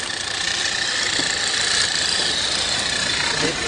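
A vehicle engine running steadily at idle under a steady hiss.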